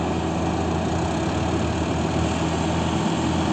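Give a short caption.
Diesel engines of a Mahindra Yuvo 575 4WD tractor and a Yanmar AW70GV combine harvester running together, bogged in a muddy paddy field.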